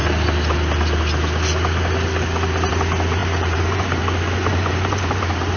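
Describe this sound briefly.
Diesel engine of a small earthmoving machine running steadily, with a few sharp clicks.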